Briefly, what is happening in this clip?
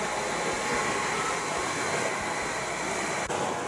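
On30-gauge model train running on the layout, making steady running noise.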